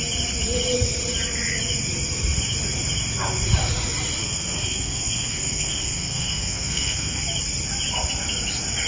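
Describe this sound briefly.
Night chorus of crickets and other insects: a steady high-pitched trill.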